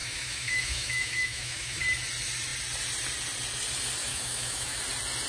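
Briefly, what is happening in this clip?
A bone-in ribeye steak sizzles steadily as it sears in a hot skillet.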